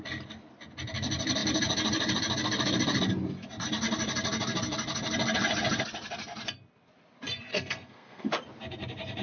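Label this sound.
drill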